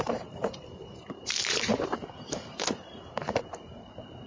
Water falling onde the floor.Free use
nature, work